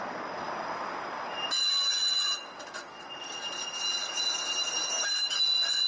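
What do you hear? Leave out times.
Flexity Outlook streetcar rolling along the track with a rushing rumble.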